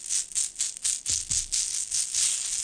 Sound effects > Objects / House appliances
Handling marbles
Me playing with a small bag of crystal marbles, swishing them around. Recorded with the integrated microphones on a Zoom H5, stereo settings.